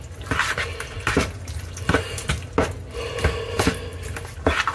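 Metal spoon stirring a thick, chunky stew-like pot-pie filling in a mixing bowl: repeated wet squelches with the spoon now and then tapping the bowl, at an uneven pace.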